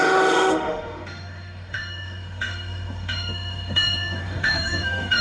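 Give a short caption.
Commuter train's horn sounding the grade-crossing signal, long, long, short, long, over a low diesel rumble that grows louder as the train nears, with crossing bells ringing at a steady beat.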